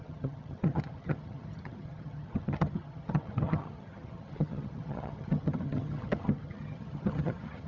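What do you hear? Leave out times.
Goat hooves knocking and thudding on hollow black plastic blocks as goats climb and jump on them: irregular knocks and thumps, several in quick runs.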